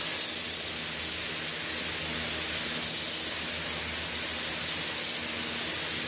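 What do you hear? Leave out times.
Air-fed gravity spray gun hissing steadily as it sprays paint onto a plastic car bumper, over a steady low hum.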